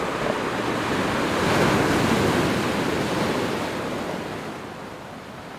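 Sea surf washing onto a stony shore, a steady rush that swells about one and a half seconds in and then ebbs away.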